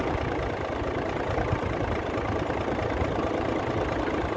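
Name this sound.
diesel engine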